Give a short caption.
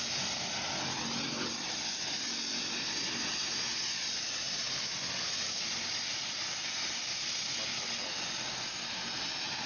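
Turbine helicopter running on the ground at a heliport pad: a steady hiss of engine noise with a faint high whine.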